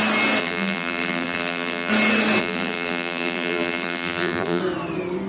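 An electric motor-driven machine runs with rushing air and a steady whine. About four seconds in it is switched off, and the whine falls in pitch as the motor spins down.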